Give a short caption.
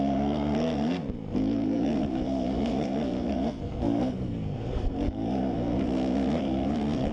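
2005 Kawasaki KX250F four-stroke single-cylinder engine revving up and falling off again and again as the dirt bike accelerates, shifts and slows through a motocross track's turns. Wind and rattling are mixed in, with a few sharp knocks.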